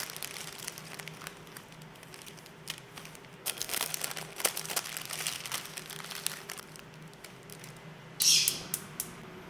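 Plastic instant-noodle packets crinkling and rustling as they are handled and the dry noodle block is taken out, with light clicks and taps, over a faint steady hum. Near the end, a brief hiss with a few clicks.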